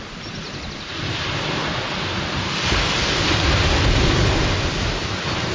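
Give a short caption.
Sea waves breaking and washing up a sandy beach.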